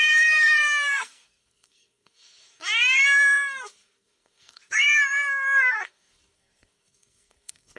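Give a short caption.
Domestic cat meowing.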